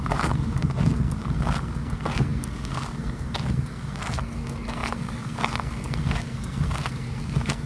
Soundscapes > Nature
walk in park near water (1)
A walk in the park near water in Texas
gravel, Nature, walk, footsteps, water